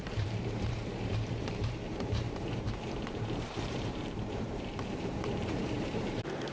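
Cabin rumble of an Airbus A330-300 rolling out on the runway just after touchdown, a steady noisy roar whose deep low part eases about two and a half seconds in as the aircraft slows.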